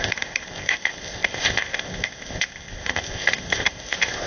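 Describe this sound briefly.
Mountain bike rattling down a rough dirt trail: a continuous dense clatter of clicks and knocks from the bike and its tyres over the ground.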